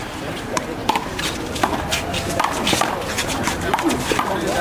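Rally of one-wall handball: sharp slaps of the small rubber ball struck by hand and bouncing off the wall and concrete court, coming irregularly about once or twice a second.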